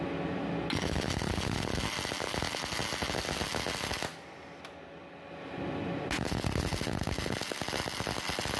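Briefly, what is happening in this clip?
CO2-shielded MIG welding arc from a Multipro MIG-MAG 250NF with an external wire feeder, crackling steadily.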